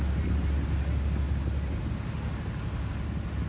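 Boat engine running steadily: a deep, constant drone under a broad hiss of wind and water, easing slightly in loudness in the second half.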